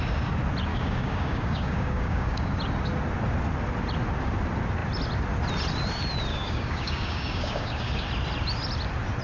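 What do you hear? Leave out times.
Wild birds chirping and calling, many short high calls scattered throughout, over a steady low rumble.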